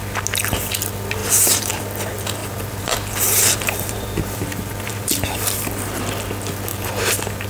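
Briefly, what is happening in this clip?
Close-up chewing and mouth smacks of a person eating spicy chicken chowmein noodles by hand, with irregular wet clicks and bites. A steady low hum runs underneath.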